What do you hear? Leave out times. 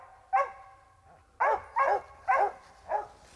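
Mountain cur hunting dogs barking up a tree in quick runs of short, sharp barks, about a dozen in all.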